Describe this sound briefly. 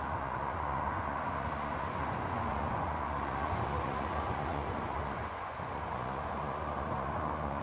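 Steady hum of nearby road traffic.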